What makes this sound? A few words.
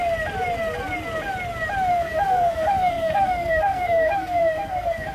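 siren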